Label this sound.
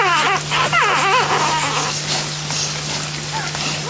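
puppy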